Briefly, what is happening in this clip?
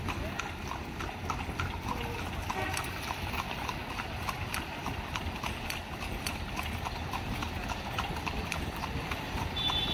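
A carriage horse's hooves clip-clopping steadily on a wet paved street as it pulls a horse-drawn carriage.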